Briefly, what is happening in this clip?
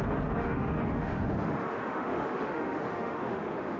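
USAF C-17 Globemaster III's four turbofan engines passing overhead and flying away: a loud jet rumble with a high whine that slowly falls in pitch.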